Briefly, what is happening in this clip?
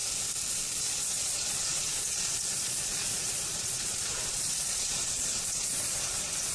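Onion pakora batter, sliced onion coated in gram flour, deep-frying in hot oil in a kadhai: a steady sizzle full of small crackles as fresh handfuls are dropped into the oil.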